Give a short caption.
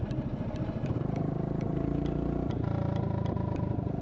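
Mini bike's small engine running on the move.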